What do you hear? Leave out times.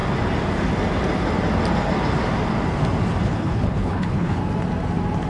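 City street ambience: a steady wash of road traffic noise.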